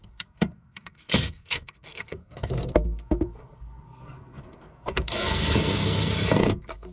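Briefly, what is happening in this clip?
Cordless drill-driver driving screws into a plywood shelf unit.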